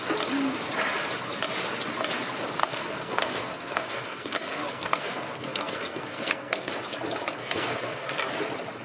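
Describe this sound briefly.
Cooking clatter.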